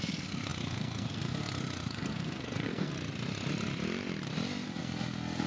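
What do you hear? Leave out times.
Small racing scooter engines running.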